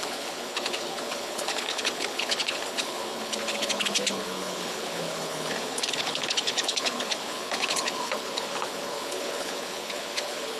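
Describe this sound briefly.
Palette knife scraping and dabbing thick paint across a canvas.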